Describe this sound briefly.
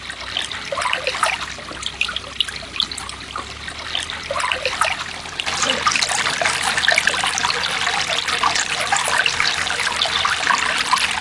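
Shallow stream trickling over rocks.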